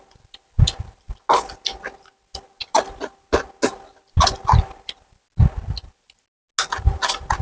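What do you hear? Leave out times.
Mouth sounds of eating chicken feet by hand.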